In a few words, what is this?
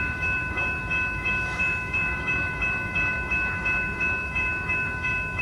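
crossing bell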